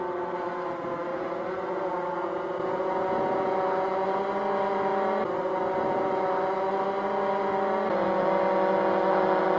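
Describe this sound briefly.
Motors and propellers of a Ideafly MARS 350 quadcopter circling overhead, a steady multi-toned buzzing whine.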